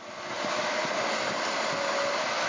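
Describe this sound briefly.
Liebherr crawler excavator working brick demolition rubble: engine and hydraulics running with a wavering high whine, over the grinding and clatter of bricks as the bucket digs.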